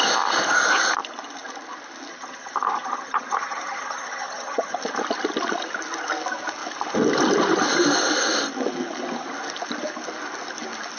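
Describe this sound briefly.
Scuba diver breathing through a regulator underwater.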